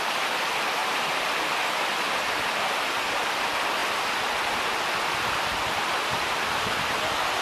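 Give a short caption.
Steady rush of falling water from a waterfall and cascade, an even hiss across all pitches.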